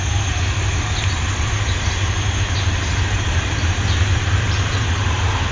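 Diesel locomotive running steadily as it approaches along the track, heard as a low, even rumble.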